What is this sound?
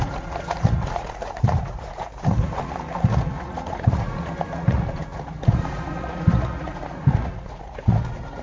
The full procession for Her Late Majesty, Queen Elizabeth II, as they march down the Long Walk towards Windsor Castle on 19th September 2022. Raw and unedited, including sounds of marching soldiers, trotting horses, a marching band, applause from the crowd, and distant cannon fire every minute. The vehicle carrying The Queen's coffin drives past at around 5:40, roughly 3 meters from the microphone.
An example of how you might credit is by putting this in the description/credits:
The sound was recorded using a "Zoom H6 (MS) recorder" on 19th September 2022.